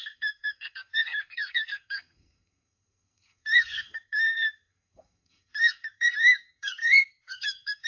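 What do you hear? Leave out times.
Cockatiel singing: a string of short, chirpy warbling whistled phrases with brief pauses between them.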